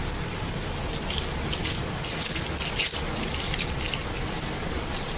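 A hand squeezing and kneading ripe noni fruit into damp rice-bran and bread-crumb fishing bait in a plastic bowl. It makes soft rustling and squishing, with scattered crackles that are thickest in the middle, over a steady low hum.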